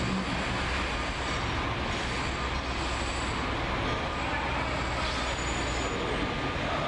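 Hyrail dump truck rolling along the rails: a steady engine rumble and rolling noise from its rail wheels, with a faint thin high squeal running through it.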